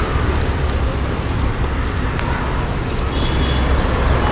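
Steady low rumble of street traffic, with a faint click about two and a half seconds in.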